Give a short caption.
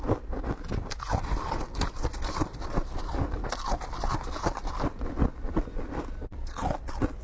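Frozen shaved ice crunching continuously as it is bitten and chewed, picked up close by lapel microphones. Between bites, gloved fingers grab and squeeze handfuls of the ice in a plastic tub.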